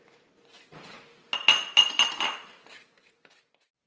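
A metal table knife clinking against a drinking glass of melted butter: about half a dozen quick taps with a short glassy ring, starting about one and a half seconds in.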